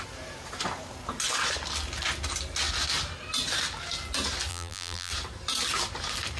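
A metal spatula scraping and clanking against a large metal wok as a heap of leafy greens is stir-fried. The clatter starts about one and a half seconds in and goes on in quick, irregular strokes.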